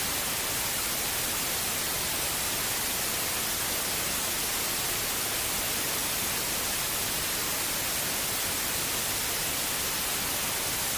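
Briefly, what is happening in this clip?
Steady white noise: an even, unbroken hiss, heaviest in the high end, holding one constant level.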